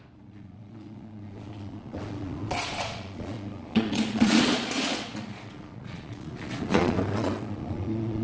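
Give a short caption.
Cordless power driver running in about four short bursts, backing out the seat bolts on a motorcycle.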